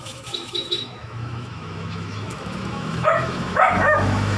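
A dog barks twice, short sharp barks about half a second apart near the end, over a steady low engine hum that builds from about one and a half seconds in.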